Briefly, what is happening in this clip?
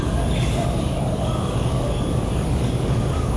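Steady low outdoor rumble with faint, short bird calls repeating in the distance.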